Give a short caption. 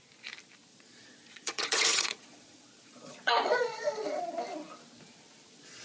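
Dry dog kibble clattering in a plastic food bucket, in two short bursts.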